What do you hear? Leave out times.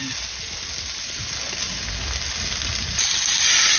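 Marinated chicken breasts sizzling in oil in a nonstick frying pan on a propane camp stove.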